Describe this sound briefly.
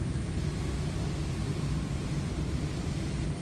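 2.5-ton electric forklift with a bale clamp driving across a concrete warehouse floor: a steady low rumble.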